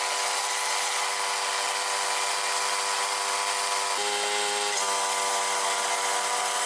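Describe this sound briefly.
Pressure washer running steadily with a rotary surface cleaner spraying water onto concrete.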